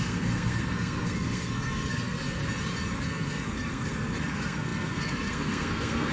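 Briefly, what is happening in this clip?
Loaded mineral hopper wagons of a freight train rolling slowly over the rails, a steady rumble of wheels on track.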